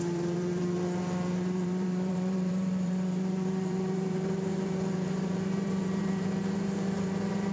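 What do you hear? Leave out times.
1974 Wayne wood chipper running at full speed, giving a loud, steady hum.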